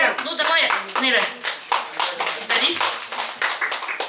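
A small group of people applauding by clapping their hands, with a few voices over it. The clapping thins out and fades toward the end.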